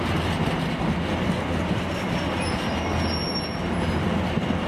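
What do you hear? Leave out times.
A freight train of empty container flat wagons rolls past, its wheels clicking over the rail joints with some wheel squeal, over a steady low diesel hum.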